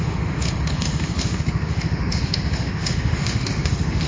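Steady low engine rumble of a nearby idling vehicle, with many short high hisses of an aerosol spray-paint can marking a pothole.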